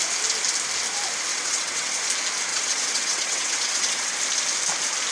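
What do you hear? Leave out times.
Heavy rain falling steadily: an even, dense hiss with a fine patter of individual drops.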